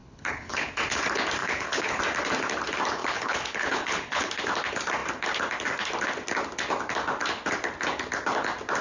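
Audience applause, a dense patter of many hands clapping, starting about half a second in and dying away near the end.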